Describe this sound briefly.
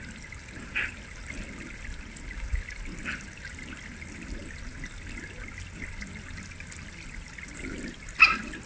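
Water jets of an inflatable sprinkler splash pad spraying and trickling onto the mat and grass, a steady faint hiss.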